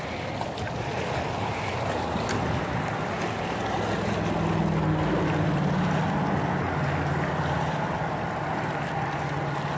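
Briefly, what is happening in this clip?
Small waves lapping and washing against rocks at the water's edge, with wind on the microphone.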